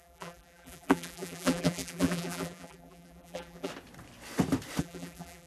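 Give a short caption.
Heavy cardboard boxes of aircraft-engine cylinder parts being shifted and set down on a rubber floor mat: about half a dozen scattered dull thumps with cardboard rustling and a few footsteps.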